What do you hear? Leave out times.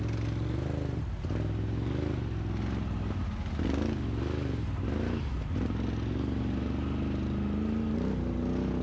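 ATV engine running and revving up and down as the quad is ridden.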